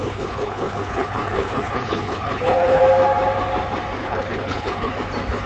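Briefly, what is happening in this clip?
Heritage railway train running, a steady rail noise, with two short blasts of the locomotive's whistle.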